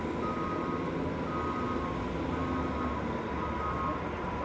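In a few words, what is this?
reversing alarm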